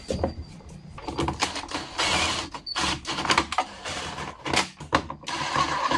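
Cordless driver running in two bursts, the second lasting about a second and a half, driving screws into a lawnmower's plastic engine cover. Knocks and clicks come from the cover being handled and seated.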